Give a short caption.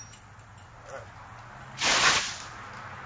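Machine-shop sounds at a milling machine.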